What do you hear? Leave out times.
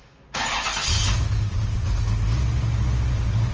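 1969 Chevelle's ZZ3 small-block V8 cranked over and started.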